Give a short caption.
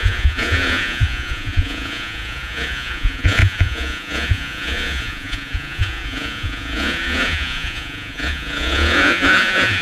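KTM 350 EXC-F single-cylinder four-stroke enduro engine under hard riding on a rough forest trail.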